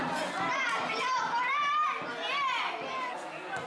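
High-pitched voices shouting and calling, their pitch rising and falling steeply, over a haze of background noise.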